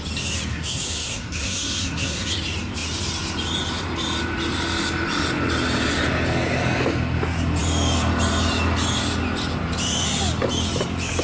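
Plastic wheels of a toddler's ride-on tricycle rolling over brick paving and onto a metal drain grate, a steady rolling noise that keeps breaking off briefly.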